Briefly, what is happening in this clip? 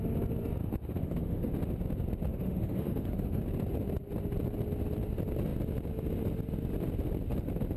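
Mazda MX-5's four-cylinder engine pulling hard on track, heard from inside the car over heavy wind and road noise.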